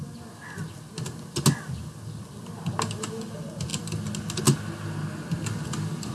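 Computer keyboard being typed on: irregular keystroke clicks, a few of them louder, over a low steady hum.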